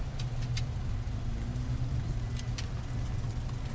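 Steady low rumble with a few light clicks as a food tray is set down on a floor mat and a dog starts eating from it.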